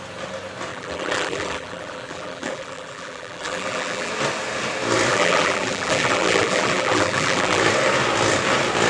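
Bosch electric hand mixer running, its beaters whisking melted chocolate into egg and sugar batter in a plastic bowl. It runs steadily and gets louder about three and a half seconds in, and again around four and a half seconds in.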